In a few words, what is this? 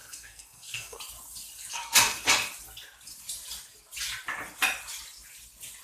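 clatter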